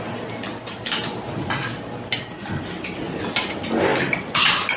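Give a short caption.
Metal spoons and forks clinking and scraping against dinner plates as people eat: a scatter of irregular short clinks, a few of them sharper than the rest.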